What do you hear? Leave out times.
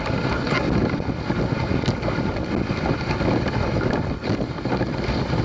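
Dog sled gliding along a snowy trail: a steady hiss and rumble of the runners over the snow, with wind on the microphone.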